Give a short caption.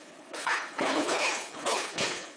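A run of irregular knocks and clatters, like kitchen things being picked up and set down.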